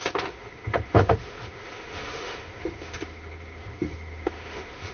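A few sharp knocks and clatters of handling on a small boat, the loudest about a second in, over a steady low hum and a faint thin high tone.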